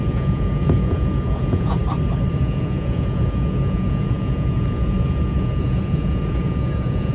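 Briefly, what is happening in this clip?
Steady cabin noise of an Embraer 190 taxiing, heard from a seat over the wing. Its General Electric CF34 turbofans run at low thrust as a low rumble with a steady high whine over it.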